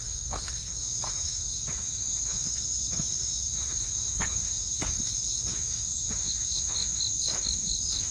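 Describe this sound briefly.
Steady high-pitched chorus of insects.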